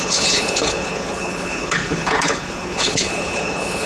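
A few scattered metal knocks and clanks from a steel tyre-changer bar being handled and set aside while a motorcycle tyre is moved on its rim. They sit over a steady low hum and a faint high steady tone.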